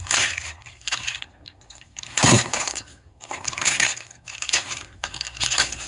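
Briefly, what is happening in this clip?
Plastic TrackMaster toy trains being grabbed, knocked together and scraped across carpet by hand.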